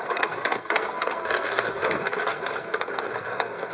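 Plastic toy push lawn mower rattling as it rolls over wood-chip mulch, with a busy, steady run of small clicks.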